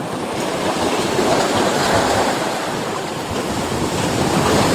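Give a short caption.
Sea waves surging and breaking against concrete breakwater blocks, with wind on the microphone.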